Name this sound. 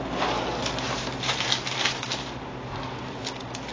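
spatula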